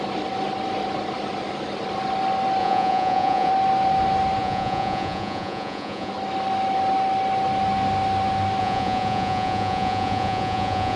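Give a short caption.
A ChS4T Škoda-built AC passenger electric locomotive heard from inside its rear, non-working cab while it accelerates slowly.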